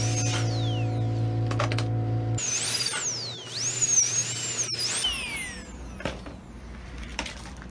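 High-speed dental handpiece whining while it finishes and polishes a composite filling on a front tooth. Its pitch swoops up and down as the bur is pressed against the tooth and eased off. A steady electrical hum runs under it for the first couple of seconds; the whine stops about five seconds in, leaving a few faint clicks.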